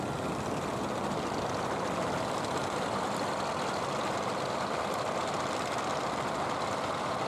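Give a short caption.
Fishing boat engine running steadily at an even pace, with a dense rapid chug.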